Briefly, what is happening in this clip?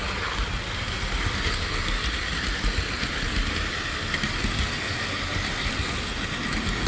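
Model train running on its track, picked up by a camera riding on one of its wagons.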